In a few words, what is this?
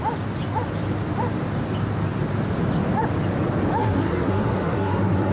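animal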